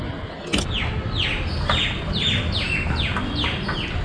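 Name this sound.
bird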